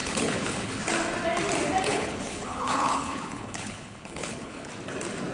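Indistinct voices in a sports hall, with scattered sharp taps and knocks through them and the hall's echo around everything.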